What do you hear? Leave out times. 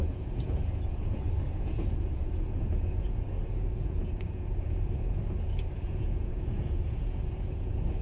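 Passenger train running along the track, a steady low rumble heard from inside the carriage.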